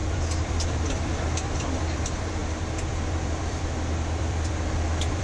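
Steady flight-deck noise of a Boeing 737-800: a loud low hum under an even rush of air, with several light clicks from switches on the overhead panel.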